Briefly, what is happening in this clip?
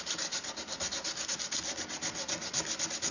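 Hand sanding of a wooden knife-handle scale, sandpaper rubbing back and forth in quick strokes.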